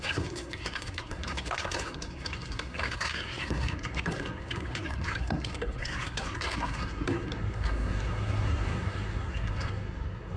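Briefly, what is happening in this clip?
Freshly pressed groundnut oil pouring from the outlet pipe of a bull-driven oil press (chekku) into an aluminium pot.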